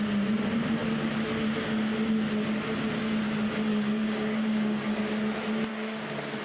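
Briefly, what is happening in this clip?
Light Super Stock pulling tractor's turbocharged diesel engine running hard under load down the pulling track, a steady heavy drone throughout.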